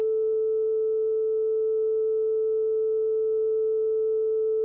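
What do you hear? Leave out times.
Steady line-up tone from a videotape leader's colour bars, a single pure pitch held at an even level.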